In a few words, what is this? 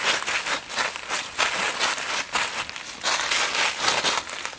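footsteps in leaves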